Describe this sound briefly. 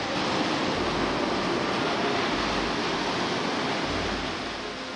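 Rough, storm-driven sea: waves breaking and surf washing up a sand beach, a loud, steady rush of water.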